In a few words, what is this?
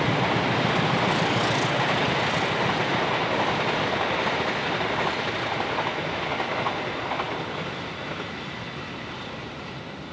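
rumble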